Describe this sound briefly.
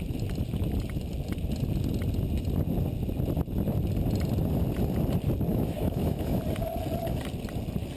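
Mountain bike ridden fast down a rough dirt and gravel track: tyres crunching over stones and the bike rattling over bumps, under a heavy rumble of wind on the microphone.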